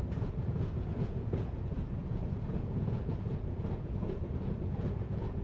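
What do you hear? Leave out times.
Passenger train coach running along the track, heard from its open window: a steady rumble and clatter of the wheels on the rails, with the rush of air past the coach.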